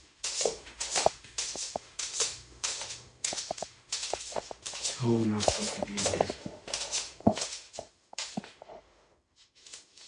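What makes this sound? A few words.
lizard claws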